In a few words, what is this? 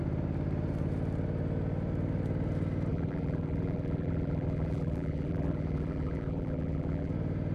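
motorcycle engine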